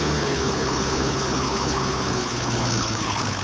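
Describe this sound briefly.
Engine of a homemade farm truck running at a steady speed.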